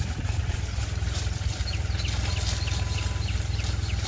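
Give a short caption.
Tractor engine running steadily at a constant speed, a low even rumble, while it drives a tractor-mounted HTP spray pump.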